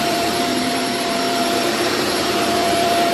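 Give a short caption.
A carpet-cleaning vacuum motor running steadily: a constant rushing hiss with a steady whine in it.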